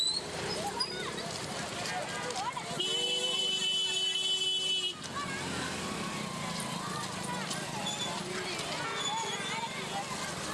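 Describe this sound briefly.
Vehicle horn honking.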